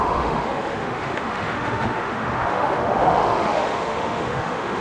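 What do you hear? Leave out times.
Wind rushing steadily across the microphone, swelling and easing slightly.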